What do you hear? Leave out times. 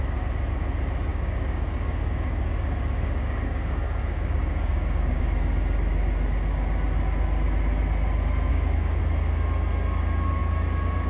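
FS D.445 diesel locomotive's engine running with a deep, steady rumble as it draws a regional train slowly along the platform.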